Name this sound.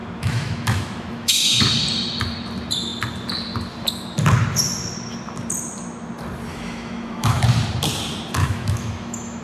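basketball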